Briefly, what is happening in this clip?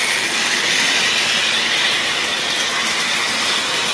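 Model railway train with a long rake of tank wagons running around the layout: a steady electric whirr and the rattle of small metal wheels on the track.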